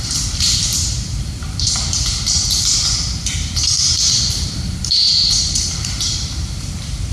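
Soft swishes and light taps of bare feet brushing and stepping on a wooden floor, roughly one a second, with one sharper thump about five seconds in, over a steady low room hum.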